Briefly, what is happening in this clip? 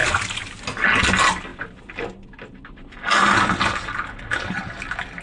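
A sink full of water draining fast down a freshly cleared kitchen drain.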